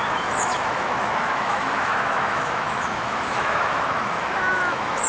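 Outdoor ambience: a steady low murmur of spectators' voices, with a brief high bird chirp about half a second in and another near the end.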